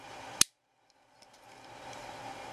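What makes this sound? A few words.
trigger assembly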